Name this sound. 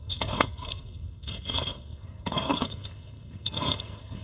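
metal scoop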